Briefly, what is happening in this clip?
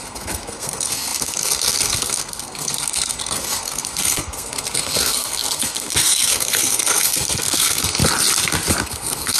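A corrugated cardboard shipping box being torn open and handled: cardboard tearing, scraping and rustling in irregular bursts, with scattered sharp knocks as the flaps are pulled open.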